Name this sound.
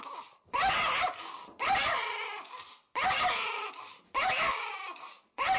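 dog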